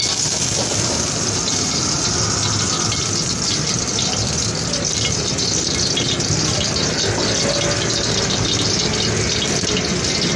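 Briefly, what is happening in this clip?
Hot oil sizzling in a black iron wok over a gas flame.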